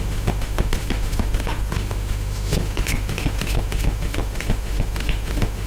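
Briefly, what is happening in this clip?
A deck of oracle cards being shuffled by hand.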